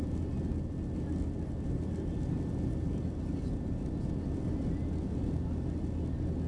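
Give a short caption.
Steady cabin noise of a Boeing 737-800 climbing out after takeoff: a loud, even low rumble from its CFM56-7B engines and the airflow, heard inside the cabin from a window seat over the wing.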